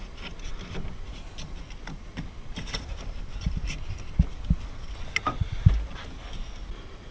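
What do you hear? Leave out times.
Scattered light clicks and taps of hands and a small ratchet working a wire terminal onto a truck battery's terminal post, hooking up a hot wire.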